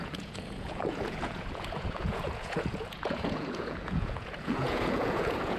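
Kayak paddling: paddle blades dipping and splashing, with water sloshing against the boat, and a louder wash of water about four and a half seconds in.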